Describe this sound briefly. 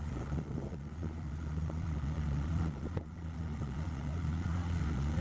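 Piston engine of a single-engine propeller trainer taxiing at low power, running steadily.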